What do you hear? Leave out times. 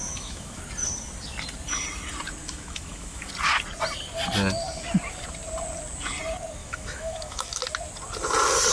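People eating rice and fish by hand: scattered wet clicks, lip smacks and a short slurp as fish is sucked and chewed, with the louder smacks in clusters. Birds call faintly in the background.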